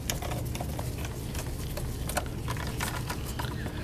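Irregular light clicks and taps of hands working on a plastic laptop bottom panel during reassembly, over a steady low hum.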